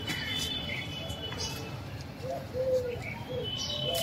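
Birds calling faintly: short high chirps and thin high whistled notes, with a run of about four low cooing notes in the second half.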